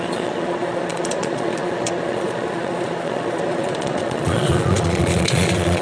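Small clicks and taps of hand tools and small drive parts being handled on a table, over a steady low hum. About four seconds in there is a short stretch of duller rumbling handling noise, with a couple of sharper clicks.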